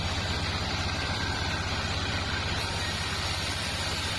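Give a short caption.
Bandsaw mill running steadily with a low drive hum, its blade sawing sengon wood boards as they are fed through.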